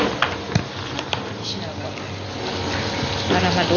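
A few sharp clicks and taps in the first second and a half, then a steady low hiss from a chicken, potato and carrot stew simmering in a wok over a gas flame.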